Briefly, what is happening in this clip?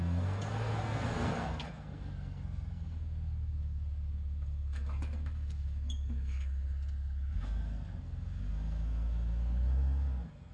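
Jeep Wrangler engine running at low revs on the trail, its pitch wavering a little with the throttle.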